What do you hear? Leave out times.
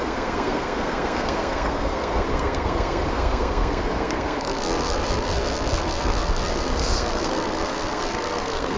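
Shallow mountain river rushing over rocks in a riffle, a steady close wash of water.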